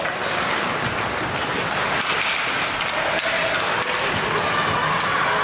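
Ice hockey game in an indoor rink: a steady wash of skates on the ice and arena noise, with faint distant shouts from players or spectators.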